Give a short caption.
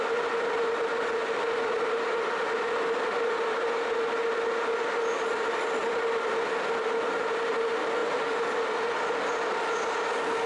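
Inside a Soviet-built 81-717/714 'Nomernoy' metro car running at steady speed through the tunnel: a loud, even rumble of wheels on rail with a steady whine.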